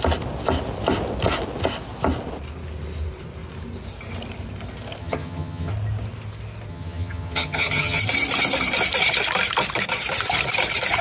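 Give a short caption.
Food preparation with hand utensils.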